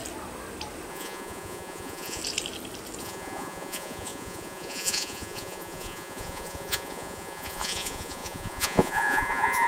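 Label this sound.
rooster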